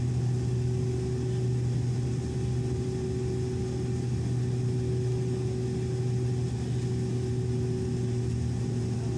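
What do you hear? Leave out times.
Boeing 767-400ER's turbofan engines heard inside the cabin while taxiing, a steady low drone with a constant higher hum above it.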